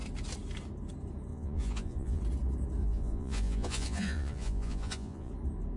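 Steady low rumble of a car idling, heard from inside the cabin, with a few scattered light clicks and a brief vocal sound about three and a half seconds in.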